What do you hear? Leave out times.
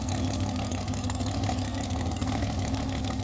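Drag-race car V8 engine idling at the starting line, its pitch wavering now and then with small revs.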